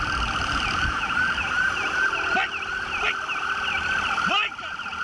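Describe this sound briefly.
Police siren sounding in a fast, repeating yelp.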